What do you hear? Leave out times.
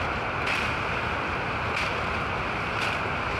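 Machete hacking through tall grass and brush.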